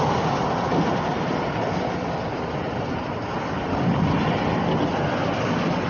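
Thunder rumbling on over a steady hiss of heavy rain, the low rumble swelling again about four seconds in.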